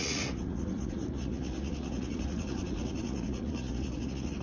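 Coloured pencil scratching on paper in quick, light, repeated strokes. A brief hiss right at the start.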